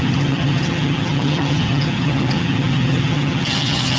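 A steady low hum with a faint hiss under it; about three and a half seconds in, a sharper hiss cuts in: tilapia steaks sizzling in hot oil in a frying pan.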